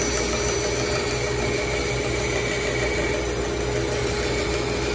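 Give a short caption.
Bandsaw running with a steady hum as a small piece of wood is fed through its blade.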